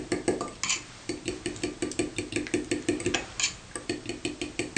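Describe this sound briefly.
Spoon stirring and beating a thick sour cream sauce in a glass bowl.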